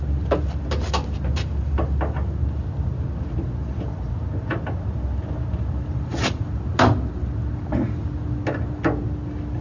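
Scattered light metallic clicks and taps from the cab door and its catch on a 1948 Ford F1 pickup being handled and worked with a screwdriver, with one sharper click about six and a half seconds in.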